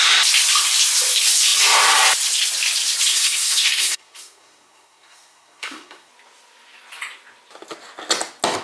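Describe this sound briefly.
Cordless electric bathroom scrub brush running its spinning head over wet, foamy floor tiles: a loud, steady hiss of bristles on wet tile.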